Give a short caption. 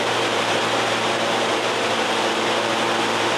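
Steady hum and rushing air of a stationary R160-series subway train's air conditioning and onboard equipment, its doors open, a few steady low tones under an even hiss.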